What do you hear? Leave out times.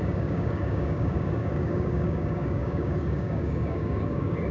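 Bench shoe-finishing machine running with a steady hum, its spinning buffing wheel pressed against a white leather sneaker to scuff and dirty it for a distressed look.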